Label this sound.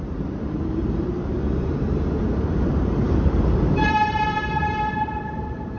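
subway train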